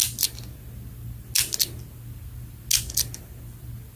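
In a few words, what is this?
combination padlock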